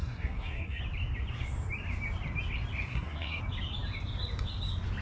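Many birds chirping and calling in quick, short notes, with a steady low rumble underneath.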